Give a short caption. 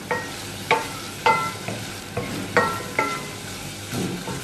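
Wooden spoon stirring diced celery sautéing in butter in a stainless steel saucepan: a faint steady sizzle with irregular knocks of the spoon against the pot that ring briefly.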